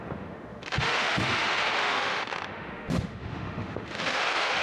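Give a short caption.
Aerial fireworks going off: a string of sharp bangs from shells bursting.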